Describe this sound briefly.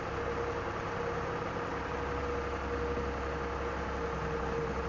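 Torpedo TD 55 tractor's air-cooled diesel engine running at a steady speed as the tractor drives through wet snow, with a steady whine held over the engine note.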